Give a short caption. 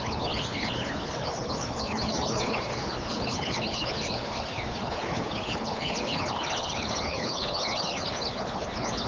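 Many songbirds singing at once, a constant mix of quick chirps and trills, over a steady outdoor background hiss.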